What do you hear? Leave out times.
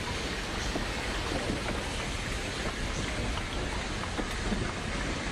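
LMS Black Five steam locomotive 44871 passing at low speed, steam hissing from around its cylinders.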